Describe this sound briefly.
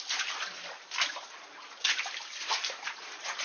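Rubber boots splashing and sloshing through shallow water on a sandstone cave floor, in quick irregular steps.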